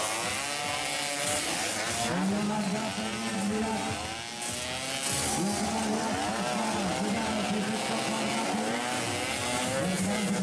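Several two-stroke Vespa racing scooters revving hard as they race past, their engine notes overlapping and rising and falling in pitch. One engine holds a steady high note in stretches and drops in pitch as it passes near the end. There is a brief dropout just after the start.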